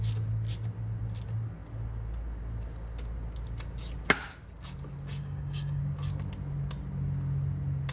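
Quarter-inch drive ratchet clicking in short, irregular strokes as the fuel rail bolts are tightened by hand, with one louder click about four seconds in. A steady low hum runs underneath.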